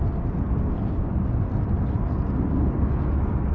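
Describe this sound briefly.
Steady low rumble of wind buffeting the microphone on open water.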